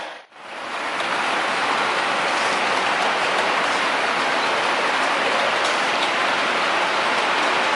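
Steady rushing rattle of HO scale model tank cars rolling along the track, after a sharp dip in the sound about half a second in.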